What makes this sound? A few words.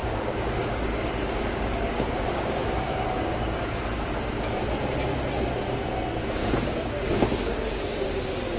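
bus engine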